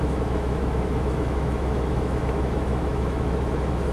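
Rear-mounted 400 hp Cummins ISL straight-six diesel idling, a steady low drone heard from inside the cab.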